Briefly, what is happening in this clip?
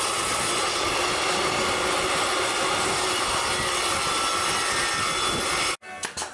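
DeWalt jobsite table saw running and ripping a long wooden cladding board lengthwise, a loud steady whine and hiss of blade through wood.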